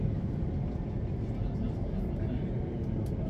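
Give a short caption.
Onboard a Class 455 third-rail electric multiple unit under way, a steady low rumble of wheels on rail and running gear.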